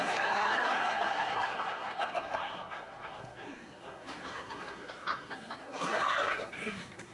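Comedy club audience laughing, loudest at first and dying away over a few seconds, with a second short burst of laughter about six seconds in.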